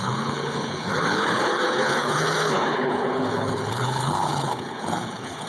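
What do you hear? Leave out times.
Monster truck's supercharged V8 engine revving hard in repeated surges.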